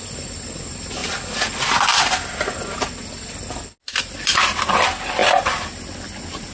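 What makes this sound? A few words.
digging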